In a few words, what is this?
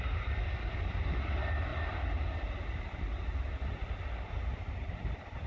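jet airliner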